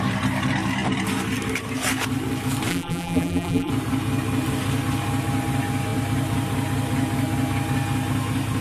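Dodge Dakota's 4.7-litre V8 idling steadily through a 2.5-inch straight-pipe exhaust with no muffler, heard close to the tailpipe and from underneath the truck.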